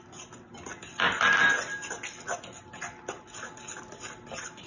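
Metal fork stirring a thick banana batter in a ceramic mixing bowl, scraping and clinking against the bowl in quick repeated strokes. A louder ringing clink comes a little over a second in.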